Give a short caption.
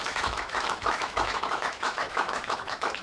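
Audience applauding.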